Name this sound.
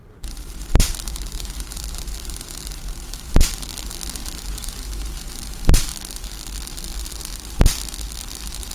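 electric spark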